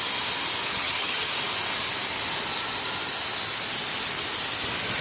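CNC plasma cutter's torch cutting through steel plate: a steady, loud hiss.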